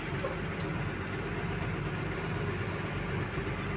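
Heavy truck's diesel engine running steadily, heard from the cab while the loaded truck is driven.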